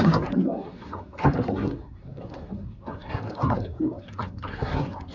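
Small waves lapping and slapping against the hull of a small aluminium boat, in irregular splashes and knocks.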